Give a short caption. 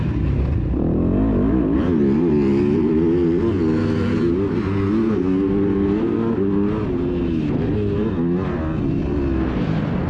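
2021 Yamaha YZ250F four-stroke single-cylinder motocross engine with an FMF aftermarket exhaust, ridden hard. The pitch rises through the gears again and again and drops each time the throttle is chopped.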